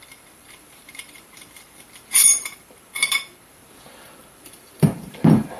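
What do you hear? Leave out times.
An AR-15 front sight base being worked by hand along and off the barrel.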